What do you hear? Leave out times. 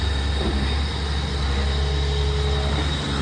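Caterpillar crawler dozer's diesel engine idling steadily.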